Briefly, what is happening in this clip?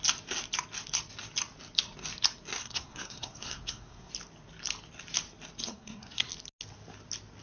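Close-up chewing and lip smacks of someone eating rice and chicken curry by hand: a quick, irregular run of small clicks and smacks.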